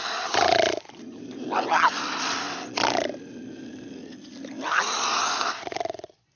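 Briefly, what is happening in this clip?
Wild animal calls.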